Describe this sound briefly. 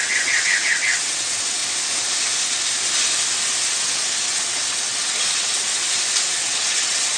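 Chicken sizzling on a hot gas grill, a steady hiss as marinade is brushed on and drips onto the heat.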